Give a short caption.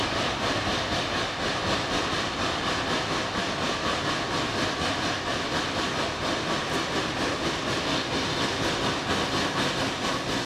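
A Shay geared steam locomotive working hard upgrade.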